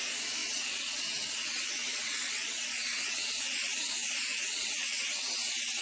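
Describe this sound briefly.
Aerosol can of mirror-effect spray paint hissing steadily as it is swept back and forth over a glass pane.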